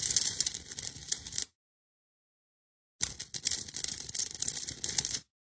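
Crackling hiss of a high-voltage corona discharge at wire electrodes fed by a flyback transformer, heard in two bursts of about two seconds as the high voltage is switched on and off.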